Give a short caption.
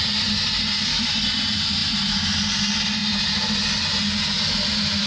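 CNC plasma torch cutting 14-gauge sheet steel: a steady, loud hiss of the plasma arc with a low hum underneath.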